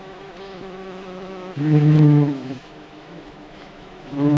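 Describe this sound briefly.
Cockchafers (May beetles) in flight: the low, droning buzz of their wings, wavering in pitch. It swells loudly several times as a beetle passes close and falls back to a fainter hum in between.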